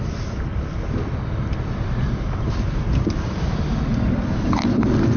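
Steady low rumble of wind buffeting the microphone on an open boat, with a few faint clicks and one sharper knock about four and a half seconds in.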